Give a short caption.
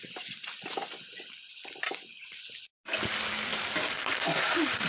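Meat and vegetables sizzling in a wok over a wood fire while a metal spatula stirs, scraping and clicking against the pan.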